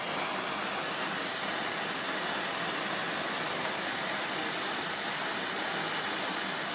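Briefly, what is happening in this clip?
Gas brazing torch flame hissing steadily, starting abruptly, while it heats a brass saxophone mouthpiece for silver soldering.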